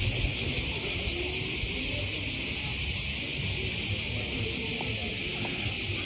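Steady, high-pitched chorus of cicadas in the pine trees, unbroken throughout, with a low murmur of water lapping close by.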